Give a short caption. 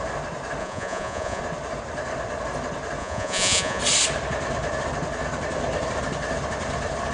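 GE ES44 locomotive's GEVO-12 diesel prime mover idling steadily.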